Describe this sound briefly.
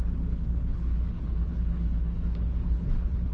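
Steady low rumble of a moving subway train heard from inside the car.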